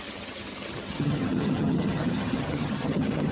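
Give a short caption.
Steady hiss of rain.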